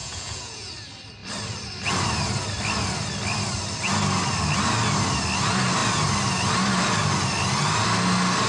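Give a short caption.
Corded DeWalt electric drill with a half-inch cobalt bit boring slowly through a metal trailer frame.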